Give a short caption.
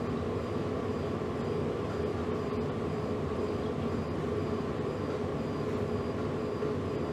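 Steady machine hum over a constant rushing noise, with two held tones, one low and one higher, that do not change.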